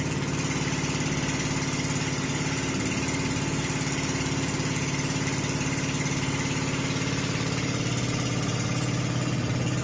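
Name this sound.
boat engine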